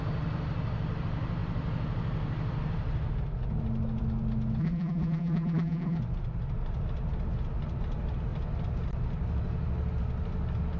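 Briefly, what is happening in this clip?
Older Kenworth W900 semi-truck's diesel engine droning steadily while cruising, heard from inside the cab along with road and wind noise.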